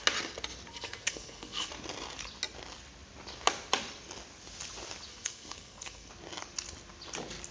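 Metal spoons and forks clicking and scraping on plates as two people eat, with irregular clinks, the sharpest about three seconds in, and some chewing.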